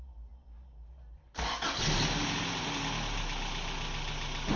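Toyota 22RE 2.4-litre four-cylinder fuel-injected engine starting about one and a half seconds in, flaring up briefly, then settling into a steady idle. A short thump comes near the end.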